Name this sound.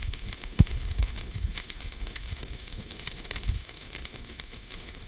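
frying fat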